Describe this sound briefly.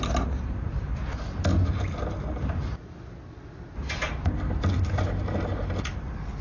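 Insulated screwdriver backing out the screws of a terminal block.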